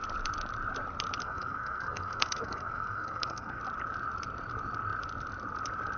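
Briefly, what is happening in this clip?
Wood campfire crackling.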